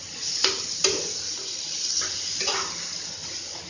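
Mashed potato and grated paneer filling frying in a kadhai: a steady sizzle, with the spatula scraping and knocking against the pan several times as it is stirred.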